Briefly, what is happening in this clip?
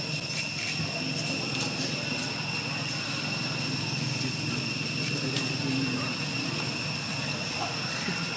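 Steady high-pitched insect drone holding one pitch, with a few sharp clicks.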